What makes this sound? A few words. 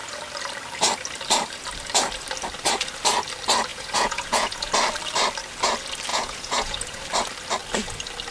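hedgehog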